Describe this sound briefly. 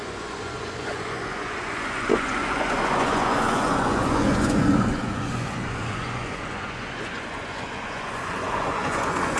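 A passing road vehicle outside: a rushing noise that swells to a peak and fades.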